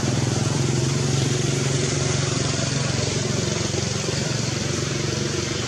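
A small engine running steadily at a constant pitch, a little louder about half a second in and then easing slightly.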